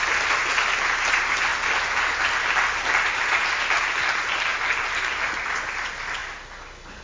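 Audience applauding, dying away about a second before the end.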